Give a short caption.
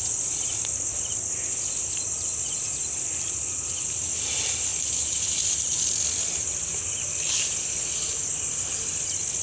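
A steady, high-pitched insect chorus, with occasional light rustles and clicks from hands working a mesh bag on dry grass.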